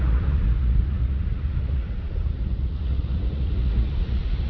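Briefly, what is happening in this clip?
Steady wind rumble on the microphone, with surf washing on a shingle beach behind it.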